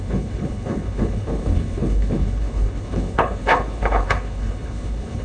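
Wooden lacing beads clicking faintly as they are handled, knocking against each other and the tin tray, with a quick run of four or so sharper clicks about three and a half seconds in.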